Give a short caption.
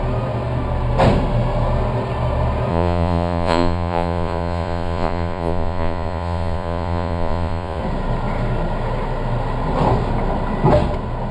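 Automated side-loader garbage truck idling steadily while its arm lifts a wheeled cart, empties it into the hopper and sets it down.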